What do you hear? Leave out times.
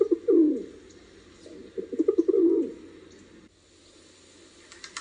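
Rock pigeon cooing.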